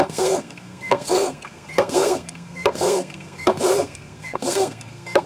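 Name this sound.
hand pump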